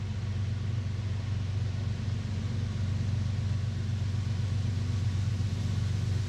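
Diesel freight locomotives approaching out of sight: a steady low engine drone that slowly grows louder, with a rising hiss toward the end.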